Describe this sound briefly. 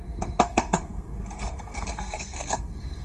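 Steel brick trowel scraping and tapping against clay bricks and wet mortar.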